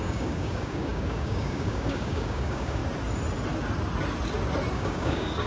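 Steady low rumbling noise on an elevated BTS Skytrain platform, even throughout with no distinct events.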